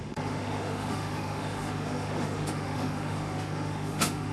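Steady low hum of a docked ferry's onboard machinery, with a short thump at the very start and a sharp click about four seconds in.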